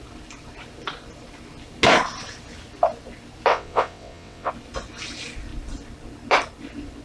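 A spoon scraping and knocking against a stainless steel frying pan while stirring, about ten irregular clinks. The loudest comes about two seconds in and rings briefly.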